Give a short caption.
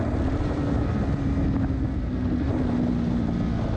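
KTM RC 390's single-cylinder engine running hard at high revs, heard from a camera mounted on the bike.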